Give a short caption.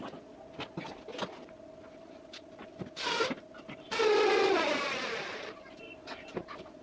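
Cordless electric screwdriver driving screws into plywood.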